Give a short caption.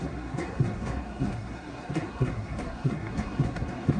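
Press work bending a steel MP5 receiver flat over a polyurethane die.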